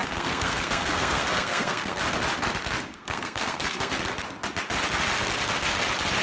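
Firecrackers in a burning Ravan effigy going off in a rapid, continuous string of bangs and crackles, with short breaks about three seconds in and again near five seconds.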